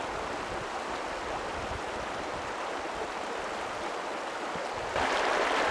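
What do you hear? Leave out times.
Shallow river rushing over stones in a steady stream. Its level steps up and down several times.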